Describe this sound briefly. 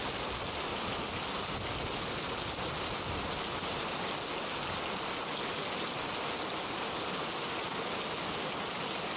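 Steady rain-like patter and hiss.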